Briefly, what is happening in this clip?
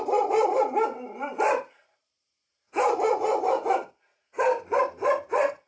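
A mixed-breed dog barking in bouts.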